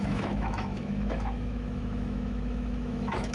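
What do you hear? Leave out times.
Backhoe-mounted hydraulic breaker hammering rock in rapid blows, in bursts.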